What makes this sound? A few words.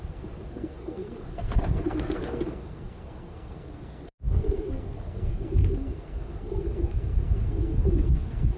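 pigeon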